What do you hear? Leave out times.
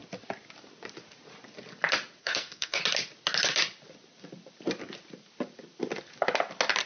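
An empty plastic water bottle crackling and crunching in irregular flurries as a dog paws and mouths it, with a few short pauses.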